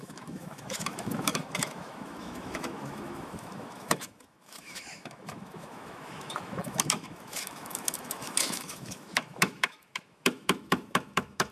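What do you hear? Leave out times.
Rusted steel wheel-arch cover panel being torn and bent away from the car body, crunching and crackling as the rotten metal gives.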